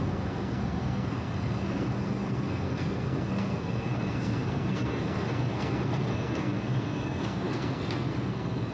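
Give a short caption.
New York City subway train running through the station.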